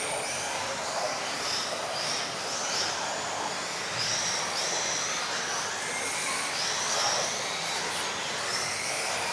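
Several electric RC off-road cars racing together, their motors giving high-pitched whines that rise and fall in pitch as they speed up and slow down, over a steady hiss.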